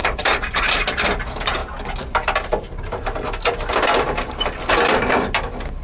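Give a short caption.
Wiring harness and its plastic clips rustling, clicking and knocking against the sheet-metal inner panel of a Honda Civic trunk lid as it is fed through the holes. The noises come in a dense, irregular run of small clicks and taps.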